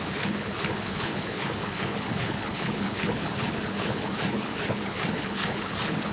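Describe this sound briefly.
Heidelberg Speedmaster SM 74 four-colour sheetfed offset press running and feeding sheets: a steady mechanical hum under a rapid, continuous clatter from the feeder and sheet transport.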